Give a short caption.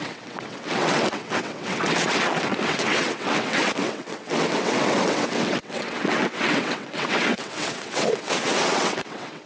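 A few faint clicks.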